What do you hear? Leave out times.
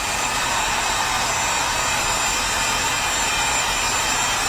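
Handheld heat gun running steadily, blowing hot air.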